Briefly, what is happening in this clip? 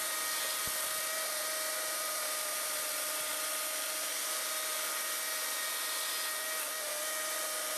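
Stihl chainsaw cutting into a wooden block held in a vise, running at a steady high whine.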